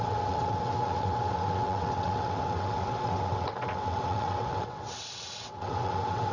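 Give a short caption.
Steady whir of an electric blower with a constant high whine.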